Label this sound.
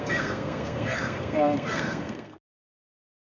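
bird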